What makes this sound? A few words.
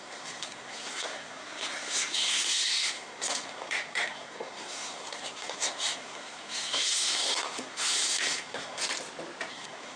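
hand tools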